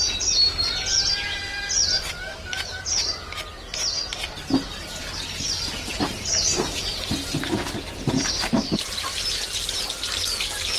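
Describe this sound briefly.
Small birds chirping repeatedly in quick, high calls.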